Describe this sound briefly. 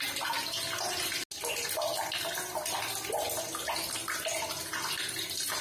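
Continuous running water, close and splashing.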